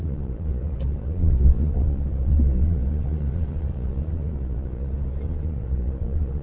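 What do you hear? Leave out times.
Car cabin road noise while driving on a wet road: a steady low rumble of tyres and engine, with a few brief louder thumps from bumps in the road.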